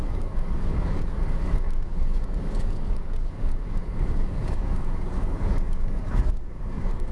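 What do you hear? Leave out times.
Steady road noise inside a car cruising at highway speed: a low rumble of tyres and engine that holds even throughout.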